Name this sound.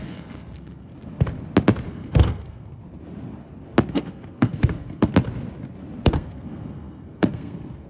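fireworks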